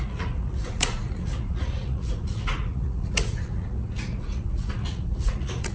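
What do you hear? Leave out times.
Magic: The Gathering proxy cards being handled: soft rustles of cards sliding against one another as they are drawn from a stack, with a few sharp clicks, over a steady low hum.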